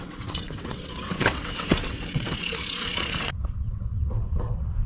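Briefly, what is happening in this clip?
Bicycle rear freehub ticking as the wheel rolls without pedalling, with scattered clicks and rattles.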